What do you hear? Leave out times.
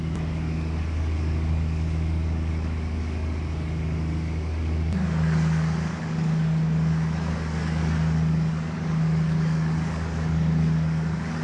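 A trawler's diesel engine running steadily underway, a low drone.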